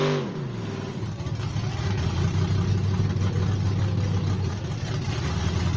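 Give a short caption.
Chevrolet Silverado pulling truck's small-block V8 revs up and runs at full throttle, its pitch wavering as it drags the sled.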